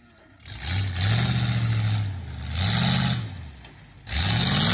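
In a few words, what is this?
truck engine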